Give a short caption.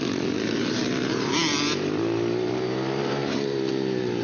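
Small pit bike engine revving up and down as the bike is ridden hard along a dirt trail, the pitch rising and falling several times.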